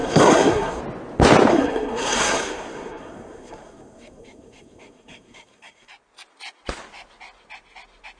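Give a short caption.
Fireworks going off.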